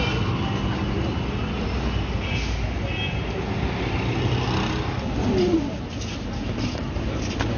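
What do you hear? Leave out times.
Busy street-market ambience: many people's voices talking around, mixed with road traffic noise.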